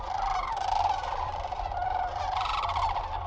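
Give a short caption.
A large flock of cranes calling: many overlapping bugling calls at once, a continuous chorus at a steady level.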